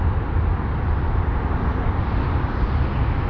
essen, city highway
the evening traffic noise of the city highway vanishing in the tube sound of a tunnel.
Projekt - Klangpromenade Essen - topographic field recordings and social ambiences
Essen, Germany, 9 June